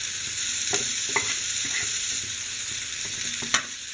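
Grated carrot and cabbage sizzling in hot oil in a kadhai while a wooden spatula stirs them, scraping and knocking against the pan now and then, with one sharper knock near the end.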